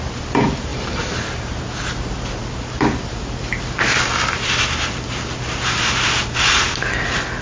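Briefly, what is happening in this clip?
Soft scratchy rubbing of a watercolour brush on paper and handling sounds, with a few light knocks.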